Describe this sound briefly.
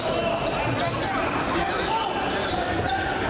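A basketball game in a gymnasium: a ball bouncing on the hardwood court amid a steady mix of indistinct voices from players and spectators.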